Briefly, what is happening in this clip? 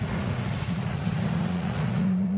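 Motor vehicle engine running close by amid traffic noise, its low drone shifting in pitch.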